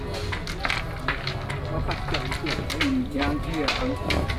Liyu (Carp) Mountain Park - in the Park
Dialogue among the elderly, Singing sound, Old man playing chess, Binaural recordings, Zoom H4n+ Soundman OKM II ( SoundMap2014016 -5)